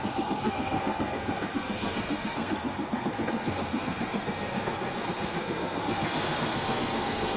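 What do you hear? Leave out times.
BR Standard Class 4 4-6-0 steam locomotive No. 75027, in its original single-chimney form, working a freight train.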